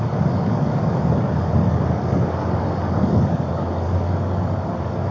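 Steady low rumble of vehicle engines and traffic, with wind buffeting the microphone.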